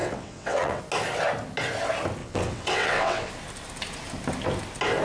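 Wooden spatula stirring and scraping chicken and vegetables in sauce around a nonstick wok, in irregular strokes, over a light sizzle of the food frying.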